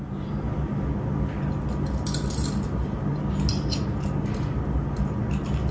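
Metal fork pressing into a crispy fried egg: faint crackling crunches of the crisp egg about two and a half seconds in, near four seconds and again near six, over a steady low hum.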